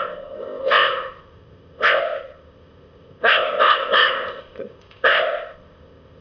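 American Eskimo dogs barking: about eight sharp, separate barks at an uneven pace, several coming close together midway. The dogs are barking for treats held out in front of them.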